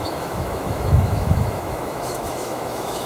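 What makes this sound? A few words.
ambient noise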